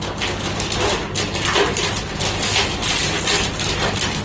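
Clear plastic biscuit packaging crackling in short, irregular bursts as a biscuit tray is pulled out of its box.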